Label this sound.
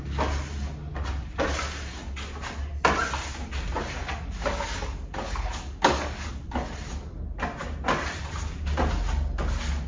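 paint tool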